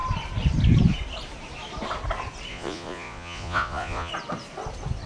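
Chickens clucking, many short calls one after another, with a brief loud low rumble about a second in.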